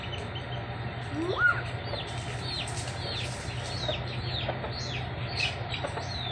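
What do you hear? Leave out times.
Chicks peeping in many short, high, falling chirps, with a hen clucking low a few times in between.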